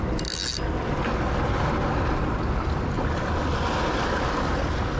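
Wind buffeting the microphone over a steady wash of water, with a brief hiss about half a second in.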